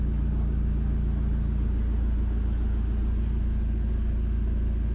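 A car's engine and road noise holding a steady low rumble and hum, with no change in speed.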